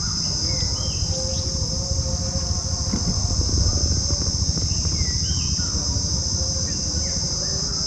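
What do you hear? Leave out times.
Steady, high-pitched drone of insects.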